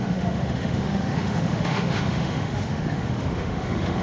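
Busy street with motorbike and car engines running close by, a steady low hum under the mixed voices of people around.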